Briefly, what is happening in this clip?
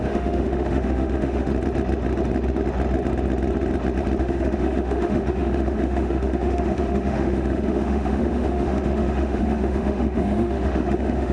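Midget race car engine heard onboard from the cockpit, running steadily at an even pace without big revs.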